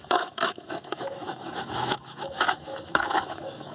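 Mason's trowel stirring and scraping through wet cement-and-sand mortar in a bowl, in short irregular strokes with occasional knocks.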